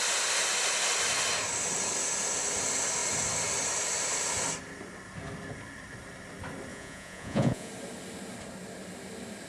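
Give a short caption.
SNCF 241P17 4-8-2 Mountain-type steam locomotive venting steam.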